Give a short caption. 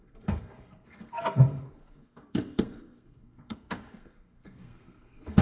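Hand screwdriver working screws at the metal trim tab where the actuator mounts. A few sharp metal knocks and clinks come first.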